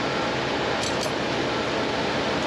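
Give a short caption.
Steady fan-like rushing noise of workshop air.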